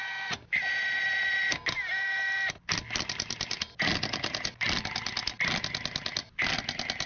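Impact wrench running lug nuts onto a wheel. First comes a steady whine in short runs as it spins the nuts down, then, from about two and a half seconds in, rapid hammering in repeated short bursts as it snugs each nut tight.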